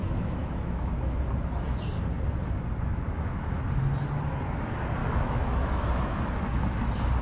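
Steady outdoor street noise with a low rumble, swelling a little past the middle as traffic goes by.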